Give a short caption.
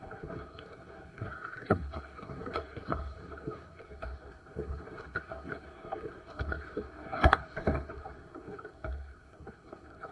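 Paddle strokes splashing and water lapping against the hull of a Seabird Discovery sea kayak as it is paddled, with irregular small knocks throughout.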